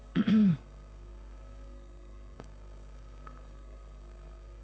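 A brief spoken sound in the first second, then a steady electrical mains hum with one faint click midway.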